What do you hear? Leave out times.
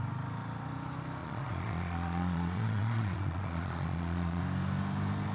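KTM Duke 390 single-cylinder engine pulling hard as the motorcycle accelerates.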